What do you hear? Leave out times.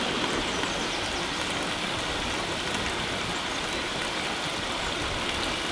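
Thick rendang sauce simmering and sizzling in a cast-iron skillet over an open wood fire, a steady hiss with faint scattered crackles.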